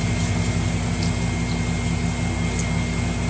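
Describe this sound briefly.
Steady low mechanical hum with a thin high whine above it, unchanging throughout, and a few faint light clicks.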